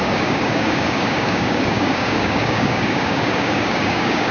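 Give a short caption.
Tidal river water rushing hard through a sluice-gate opening whose gate leaf failed to close, churning and foaming below the gate: a loud, steady rush of water.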